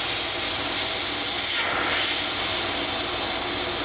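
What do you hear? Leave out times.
Airbrush spraying paint through a mesh stencil onto a lure body.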